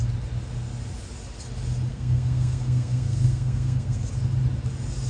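Hair being combed and brushed close to the microphone: soft scratchy strokes at intervals over a steady low rumble that grows louder about halfway through.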